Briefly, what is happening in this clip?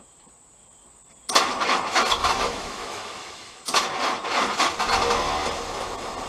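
Willys L134 Go Devil four-cylinder engine being cranked over by its starter in a long rhythmic spell. After a break it is cranked again.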